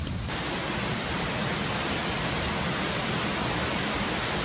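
Hurricane wind and driving rain: a steady, even rushing noise. It sets in abruptly about half a second in.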